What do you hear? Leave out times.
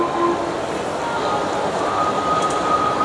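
Indoor shopping-mall atrium ambience: a steady hubbub of noise, with a few faint held tones drifting in and out.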